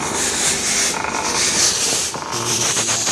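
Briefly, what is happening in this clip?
Electric fogging machine spraying disinfectant mist: a steady hiss with a regular pulsing beat from the machine's fluid pump.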